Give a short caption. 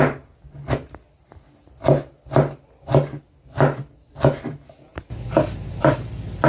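Kitchen knife dicing strawberries on a wooden cutting board.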